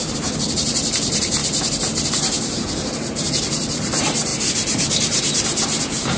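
A hand rubbing quickly back and forth over kinesiology tape stuck on bare skin, a steady rubbing made of many fast strokes. The rubbing warms the tape's adhesive to activate the glue so it bonds to the skin.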